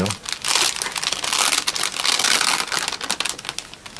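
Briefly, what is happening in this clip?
Foil Pokémon card pack wrappers crinkling and rustling as hands handle them and work them open.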